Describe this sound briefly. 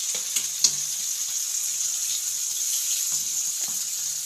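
Flour-dusted potato chips deep-frying in very hot oil in a kadai: a steady sizzle that slowly gets a little quieter.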